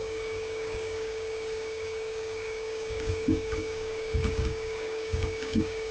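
A steady faint electrical hum at one pitch, with a run of soft computer keyboard taps and clicks over the second half as an address is typed into a browser.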